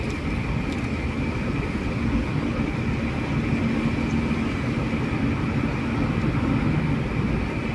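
Steady road noise and engine drone inside a moving car's cabin: tyres on asphalt and the car's engine at cruising speed, an even rumble with a low hum.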